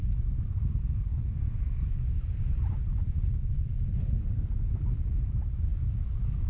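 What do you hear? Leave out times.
Wind buffeting the camera microphone, most likely airflow during a hang glider flight: a steady, loud low rumble with no other sound standing out.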